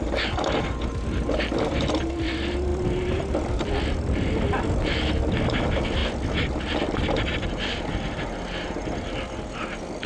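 Velotric Summit One e-bike clattering over a rocky trail, with irregular knocks and rattles as the wheels and frame hit rocks, over a steady low rumble of riding.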